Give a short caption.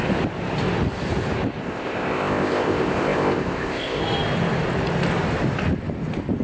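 Steady outdoor traffic noise, a dense rumble and hiss, with wind on the microphone making the level dip and surge unevenly.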